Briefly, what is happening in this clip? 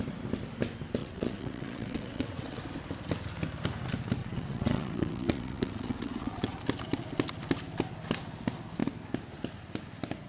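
Trial motorcycle engines blipping and revving up and down as riders pick their way over rocks and roots, with the sound changing abruptly at the cuts between clips.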